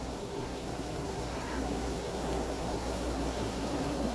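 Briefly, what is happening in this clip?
Electric subway train running into an underground station platform, its rumble and rail noise growing steadily louder as it comes in.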